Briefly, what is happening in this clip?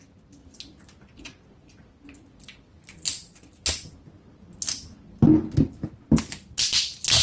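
Cutting pliers snipping the small wires between laptop-battery 18650 lithium-ion cells and their protection board, with sharp clicks of the tool and cells being handled.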